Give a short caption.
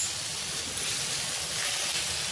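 Green peas frying in a pan.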